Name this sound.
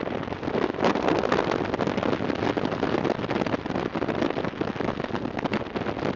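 wind noise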